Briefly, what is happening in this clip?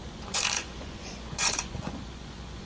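Small hand ratchet wrench clicking as it is swung back and forth, loosening a screw on an RC truck's steering upright.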